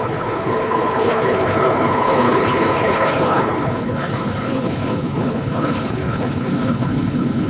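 Honey bees humming on a comb frame lifted from an open hive: a steady drone made of many pitches together.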